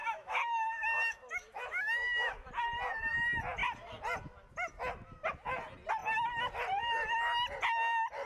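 Excited dogs yelping, barking and howling in quick, high-pitched calls, some held briefly, as they are held back at the start line of a sled dog race, eager to run.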